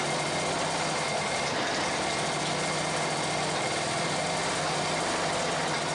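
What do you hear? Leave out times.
Small single-cylinder air-cooled engine, home-built for a bicycle, running steadily on a bench stand after being hand-started. Its carburettor jets and mixture screws are not yet set.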